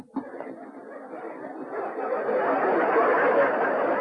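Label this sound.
audience laughter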